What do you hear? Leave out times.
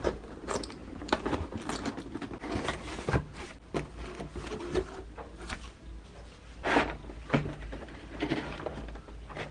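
Unboxing of a Tefal Powermix mini blender: the cardboard box is opened and the parts are pulled out and set down on a table with knocks and clicks, two of them louder.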